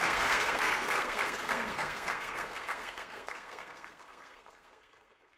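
Audience applauding. The clapping fades steadily from about a second in and dies away into silence near the end.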